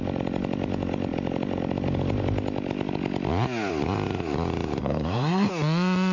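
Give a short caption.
Two-stroke chainsaw cutting into a large oak limb, running under load.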